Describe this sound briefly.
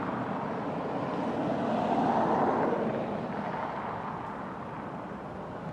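Union Pacific freight train's diesel locomotives running as the train moves slowly through a rail yard. The engine sound swells and eases several times.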